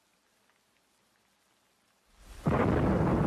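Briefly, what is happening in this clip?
Recorded thunderstorm on a soundtrack: a faint hiss of rain.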